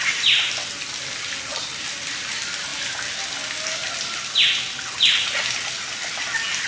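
Shallow stream trickling softly over stones, with short, high chirps that fall sharply in pitch, heard in pairs just after the start and again around four and a half seconds in.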